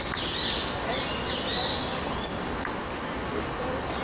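Blond-crested woodpecker pecking at a tree trunk: two single sharp taps about two and a half seconds apart. Insects chirp steadily underneath.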